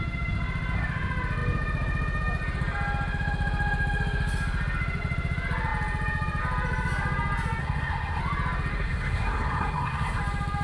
Walking through the small streets, Traditional temple festivals, Sony PCM D50 + Soundman OKM II